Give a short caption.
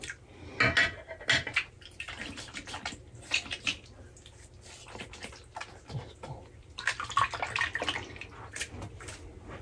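Intermittent water splashes and a few sharp knocks.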